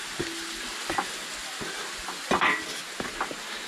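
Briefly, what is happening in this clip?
Scattered clicks and knocks over a steady hiss.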